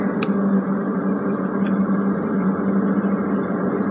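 Low, steady background hum, with one faint click about half a second in.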